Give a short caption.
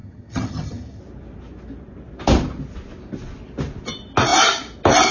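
A refrigerator door being shut.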